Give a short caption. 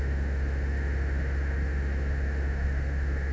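Aerial ladder fire truck's engine and hydraulic system running, a steady low rumble carried up the extended ladder.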